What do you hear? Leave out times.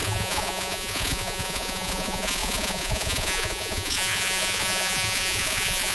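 Carrots and mushrooms sizzling as they are stir-fried in a frying pan.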